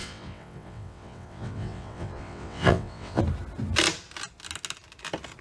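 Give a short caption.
Prying at the exterior wooden trim and siding around an old window with a hand tool: a string of sharp knocks and clicks of wood and metal.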